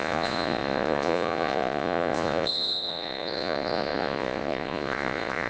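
Crowd chatter echoing in a large gymnasium during a basketball game, with a basketball bouncing on the hardwood and a few short high-pitched squeaks.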